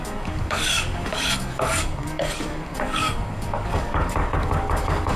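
A heavy chef's knife grinding minced garlic and kosher salt into a paste on a wooden cutting board, the blade scraping across the board in separate strokes. From about four seconds in it turns to quick chopping on the board, about six strokes a second.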